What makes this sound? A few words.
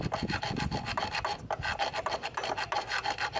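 hacksaw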